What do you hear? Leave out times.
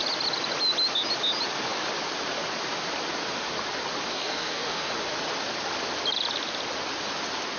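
Steady rush of a shallow river flowing over rocks, a sound like rain. Several short, high bird chirps come through it now and then.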